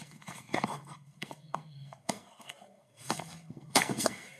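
Cardboard smartwatch box being worked open by hand, the inner box sliding out of its sleeve: scattered sharp clicks and short scraping rustles of card and plastic wrap.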